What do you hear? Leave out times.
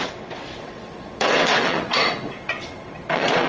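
Steel jack stands being set down and positioned under a motorcycle's fork legs: metal clanks and rattles.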